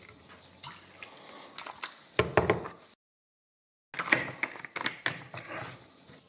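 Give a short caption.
Plastic bottles and screw caps handled on a wooden table.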